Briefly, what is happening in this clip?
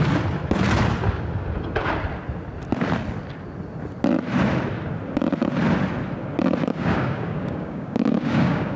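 Daytime fireworks display.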